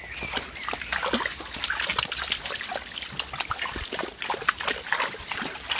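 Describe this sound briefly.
Small dogs snuffling and splashing around a muddy woodland puddle.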